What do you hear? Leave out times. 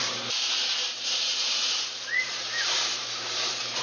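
Coffee beans roasting in a small roaster turned by a microwave motor.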